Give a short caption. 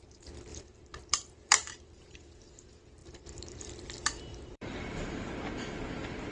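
Metal chopsticks stirring instant noodles in broth in a ceramic bowl, with wet sloshing and about six sharp clinks of chopsticks against the bowl.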